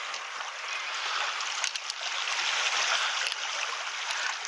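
Shallow seawater sloshing and trickling among rocks in an intertidal pool: a steady watery hiss that swells a little midway.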